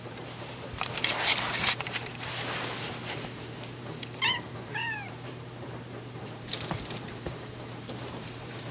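Young ginger-and-white cat giving two short, high meows about half a second apart, asking to be let outside. Around them come louder bursts of rustling and rattling as the cat pushes and paws at a bamboo blind.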